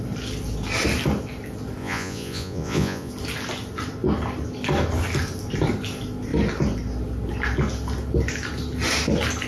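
Raw chicken breast slices coated in olive oil and spices being squeezed and kneaded by hand on a plate for marinating: irregular short smacks of the oily meat, a few each second, over a faint steady hum.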